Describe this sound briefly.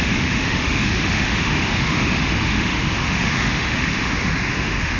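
Rough sea surf breaking and washing over a rocky shore, a steady heavy rush, with wind buffeting the microphone.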